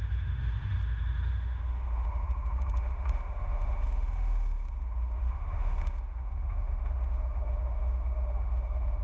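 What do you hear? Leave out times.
Harley-Davidson Sportster V-twin engine running as the motorcycle rides at low speed on a street, with a heavy low rumble.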